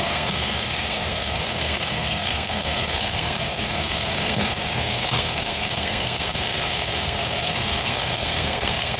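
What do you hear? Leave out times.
Meatballs sizzling steadily in hot oil in a frying pan as they brown, with a few faint pops and ticks.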